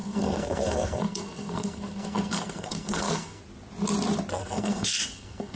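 A plastic toy boat being handled and set down on a wooden tabletop: a sharp knock about three seconds in, then a short scrape near the end.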